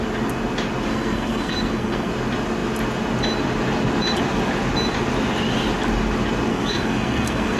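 Photocopier touchscreen key beeps: several short, high beeps at irregular intervals as on-screen buttons are tapped, over a steady low background hum.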